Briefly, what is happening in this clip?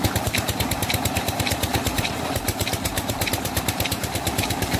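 Stationary diesel 'Peter' pump engine started up and running as it drives an irrigation water pump.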